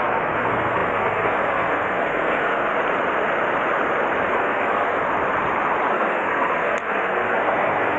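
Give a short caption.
Mountain stream water rushing steadily over rocks.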